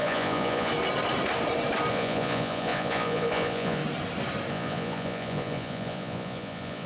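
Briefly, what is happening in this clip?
Manx Electric Railway electric tram and open trailer running along street-level track, wheels clicking and clattering over rail joints with a few brief squeals. The sound fades steadily as the tram draws away.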